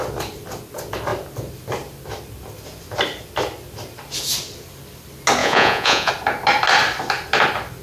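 Screwdriver working screws on a Husqvarna chainsaw's plastic housing, with small irregular clicks and ticks. About five seconds in come louder knocks and scrapes of the plastic parts being handled.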